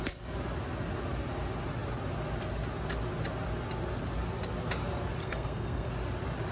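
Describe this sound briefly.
Steady mechanical hum.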